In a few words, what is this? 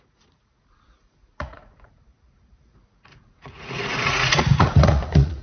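toy launcher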